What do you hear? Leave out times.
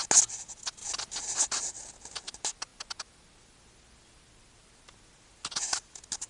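Handling noise from a handheld phone.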